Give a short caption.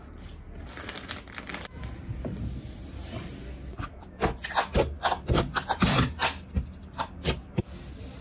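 Bottles and small cosmetic items being handled and set down on a tabletop.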